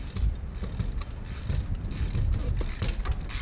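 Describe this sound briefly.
Trials bike on paving: the rear freewheel hub ratchet clicking in quick bursts.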